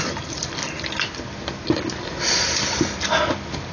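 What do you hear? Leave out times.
Close-up eating of crispy fried chicken wings and onion rings: crunching bites and chewing, with frequent sharp crackles throughout.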